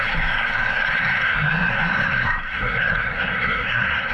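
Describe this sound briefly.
Arrma Kraton V3 RC truck driving hard on a 6S battery, heard from on board: a steady high whine from the brushless motor and drivetrain, gliding up and down as the throttle changes, over a constant rushing of tyre and road noise.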